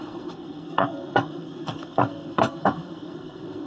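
Tarot cards being handled and the deck knocked on the table as it is gathered up: about six short, sharp taps over three seconds.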